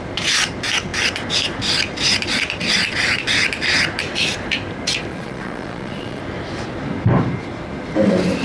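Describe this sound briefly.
Hand peeler scraping the skin off a raw potato in quick strokes.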